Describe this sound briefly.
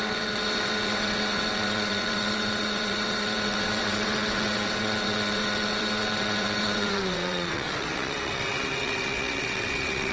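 RC FPV model plane's motor and propeller whining steadily, heard from the camera on board over a rush of wind.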